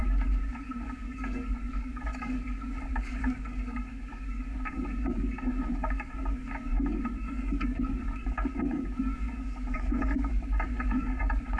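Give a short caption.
Water rushing and splashing along the hulls of a sailing catamaran under way, with wind buffeting the microphone in a continuous, uneven low rumble.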